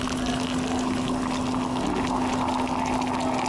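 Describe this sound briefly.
Just-boiled water poured in a thin, steady stream from a metal pot into a ceramic mug of tea leaves, lemon and mint, with a steady low hum underneath.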